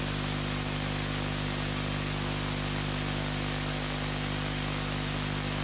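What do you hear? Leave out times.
Steady hiss of a recording's background noise, with a constant low hum beneath it; nothing changes.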